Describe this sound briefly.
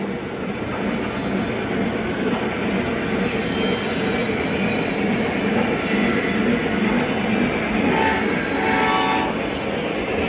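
Model train running along the track with a steady clickety-clack over the rail joints, growing a little louder as it comes closer.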